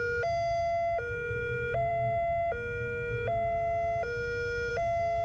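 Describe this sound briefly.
Railway level-crossing warning siren sounding a steady high-low two-tone alarm that repeats without a break, over a low rumble.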